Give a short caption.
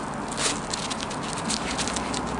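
Bamboo sushi mat being handled as a thin sushi roll is rolled in it: the slats click and rustle against the wooden board in scattered small clicks, with a louder brief rustle late on as the mat is pressed round the roll.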